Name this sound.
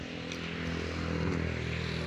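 vehicle engine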